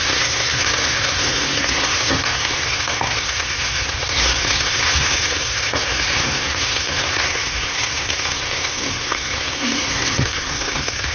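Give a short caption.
Whole giant freshwater prawns sizzling and frying in oil in a nonstick pan, with steady spitting hiss. A spatula scrapes and taps against the pan now and then as the prawns are turned.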